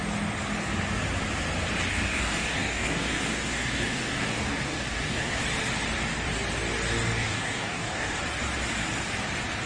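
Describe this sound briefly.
Road traffic on a wet city street: a steady hiss of tyres, with the low rumble of passing cars swelling and fading several times.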